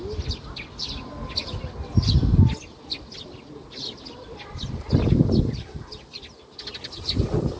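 Small birds chirping over and over in short, high notes, several each second. Three brief low rumbles come in, about two, five and seven seconds in.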